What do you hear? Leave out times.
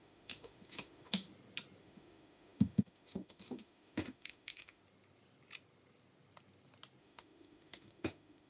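Small metal clicks, taps and knocks of a Sunwayfoto DDC-50LR lever-release clamp being handled and screwed onto a tripod ball head. They come at irregular times.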